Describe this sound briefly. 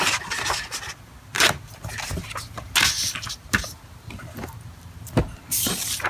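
Hands handling sketchbook paper and a cardboard marker box: scattered rustles, scrapes and knocks with quiet gaps between them.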